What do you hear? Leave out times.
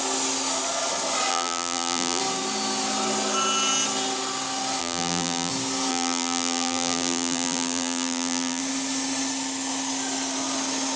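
CNC drilling and milling machine for aluminium profiles at work: its spindle runs with a steady whine over a rushing noise while it machines the profile.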